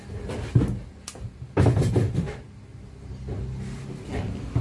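Sharp plastic clicks and knocks from a pen-style lancing device being loaded and closed in the hands, with a cluster of clicks about one and a half seconds in, over a low steady hum.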